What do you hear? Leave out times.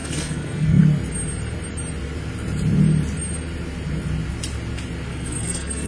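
Off-road SUV's engine running at low revs as it crawls over a rocky track.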